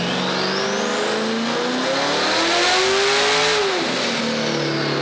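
Twin-turbo C8 Corvette V8 revving up under load on a chassis dyno, its pitch climbing for about four seconds with a rising turbo whistle, then dropping as the throttle comes off and settling to a lower steady run.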